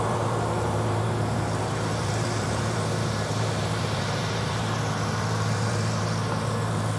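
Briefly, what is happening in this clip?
John Deere 8430 tractor's six-cylinder diesel running steadily under load while it pulls a 26-foot S-tine field cultivator through plowed ground, a continuous low engine drone.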